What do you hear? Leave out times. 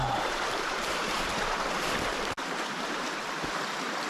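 Small stream's water rushing and splashing close by, a steady hiss.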